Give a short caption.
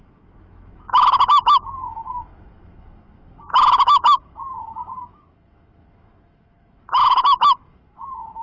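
Caged zebra dove (perkutut) cooing.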